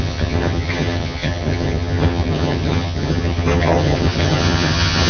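Catalina 42 sailboat's inboard diesel engine idling, a low steady rumble while the boat is cast off from its slip.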